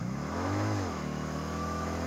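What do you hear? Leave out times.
Home-built ATV's 250cc engine running under load and revving up and down as it is driven.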